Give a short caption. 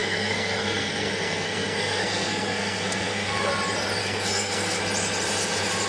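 Radio-controlled scale construction machines (a tracked bulldozer pushing soil, a roller and a dump truck) running with a steady mechanical whine and grinding.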